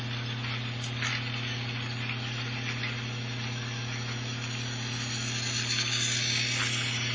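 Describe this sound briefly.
Battery-powered Tomy toy train running on blue plastic track.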